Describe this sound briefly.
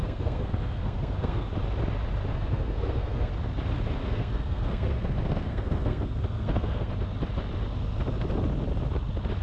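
Wind buffeting the microphone of a camera on a moving BMW R 1250 GS adventure motorcycle, a heavy low rumble, over the bike's boxer-twin engine running and its tyres rolling on a gravel track. The noise stays steady throughout.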